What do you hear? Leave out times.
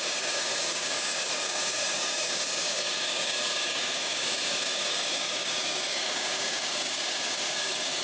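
Military jet engines running at ground idle and taxi power: a loud, steady rush of noise with high whining tones on top.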